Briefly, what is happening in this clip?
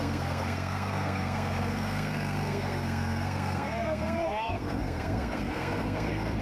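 Off-road competition buggy's engine running under load, its pitch rising and falling as the throttle is worked in the mud.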